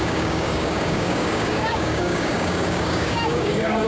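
Pulling tractor's engine running loud and steady at the start line, exhaust smoking, with a voice speaking over it.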